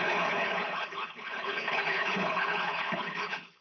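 Sitcom studio audience laughing loudly for about three and a half seconds after a punchline, then dying away, heard as played through a television.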